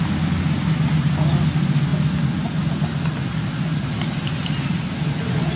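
A steady low engine-like hum, with a few faint crackles a little past the middle as a cooked river prawn's shell is peeled by hand.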